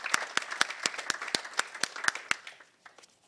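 A small audience applauding: dense clapping that dies away about three seconds in, leaving a few stray claps.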